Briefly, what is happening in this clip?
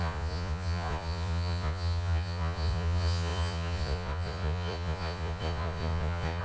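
Industrial steam locomotive hauling a coal train away along the line: a steady rumble with a regular clicking beat from the wheels and exhaust.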